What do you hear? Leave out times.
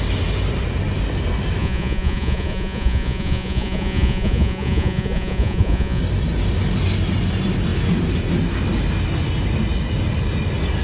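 Wagons of a very long Mauritanian iron ore freight train rolling past close by. It makes a loud, steady rumble of steel wheels on rail, broken by a few louder clanks.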